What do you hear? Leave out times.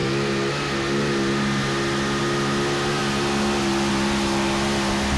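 Supercharged engine of a super modified 4wd pulling truck at full throttle on a pull.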